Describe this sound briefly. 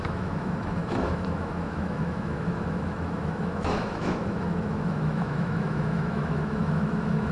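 Kitchen cabinet and refrigerator doors being handled.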